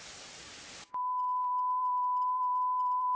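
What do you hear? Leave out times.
A few faint clicks.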